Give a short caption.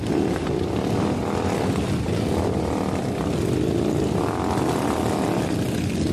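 Toy radio-controlled rock crawler's electric motors and gearboxes whining as it drives over dirt, the pitch rising and falling several times with the throttle.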